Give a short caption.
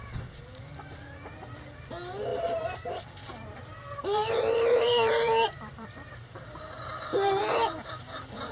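Backyard chickens.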